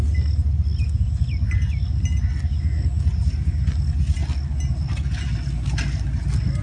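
Distant GEU 40 diesel-electric locomotive's engine rumbling low and steady as it starts an oil tanker train away. Birds chirp over it, with a short high call repeating about twice a second.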